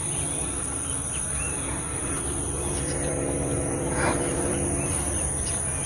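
Steady high-pitched insect drone with short bird chirps scattered over it, and a faint low hum underneath.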